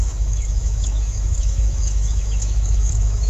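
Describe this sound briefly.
Low steady rumble of wind on the microphone across an open ploughed field, with faint insect chirping.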